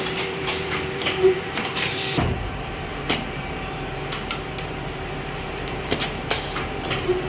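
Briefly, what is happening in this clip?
Tube end closing (spinning) machine running: a steady motor hum with clicks and knocks from the mechanism and bursts of compressed-air hiss from its pneumatics.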